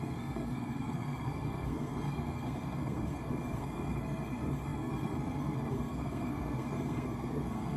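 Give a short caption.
Gas brazing torch flame burning steadily with a continuous rushing hiss as it heats the pinched-off copper process tube of a refrigerator compressor to braze it shut, the final sealing step after the refrigerant charge.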